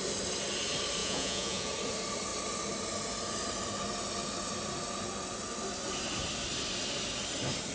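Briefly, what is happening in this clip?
Steam locomotive letting off steam: a loud, steady hiss that slowly fades.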